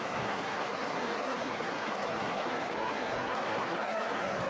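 Steady rushing of a stream, an even hiss that holds without a break.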